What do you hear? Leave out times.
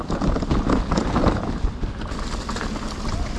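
Trek Slash mountain bike riding down a rough trail: a continuous rumble of tyres over dirt, stones and roots.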